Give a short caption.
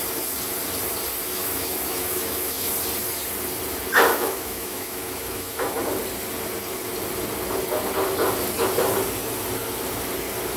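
Butter melting and sizzling in a frying pan on a gas burner, over a steady background hum.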